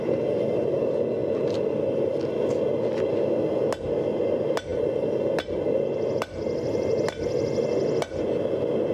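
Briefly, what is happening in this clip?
Rounding hammer striking red-hot rebar on an anvil to draw it out.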